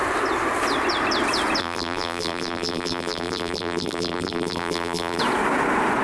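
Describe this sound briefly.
Steady rushing of a wood-gasifier camp stove's flames.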